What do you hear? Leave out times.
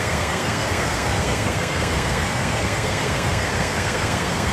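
Hard rain falling steadily, an even hiss with no breaks.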